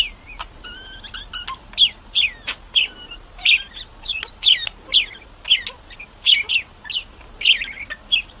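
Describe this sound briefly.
Budgerigar chattering: a fast, continuous warble of short chirps and squeaks.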